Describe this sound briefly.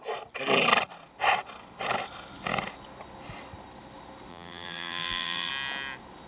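Donkey braying.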